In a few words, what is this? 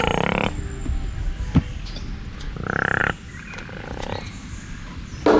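animal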